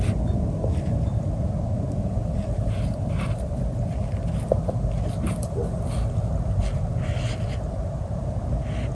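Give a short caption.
Steady low background rumble.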